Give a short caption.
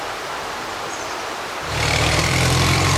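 Small birds chirping in short, downward-sliding calls over a steady outdoor hiss.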